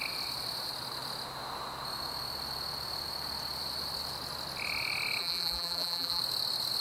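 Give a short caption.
Night insect chorus: a steady high-pitched trill.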